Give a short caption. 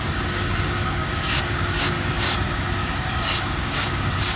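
Aerosol can of temporary blue hair-colour spray giving short hissing puffs.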